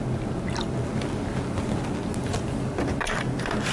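Plastic gallon milk jug being handled and capped: low for the first few seconds, then two short crinkling knocks of the plastic near the end.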